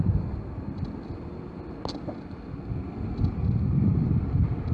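Low street rumble with wind buffeting the microphone, and a single sharp click a little over one and a half seconds in. The rumble swells toward the end as a pickup truck drives past.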